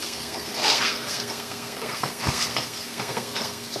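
Soft rustling and rubbing, with a few faint knocks, as a bicycle tire and inner tube are pushed back onto the rim by hand. A steady low hum runs underneath.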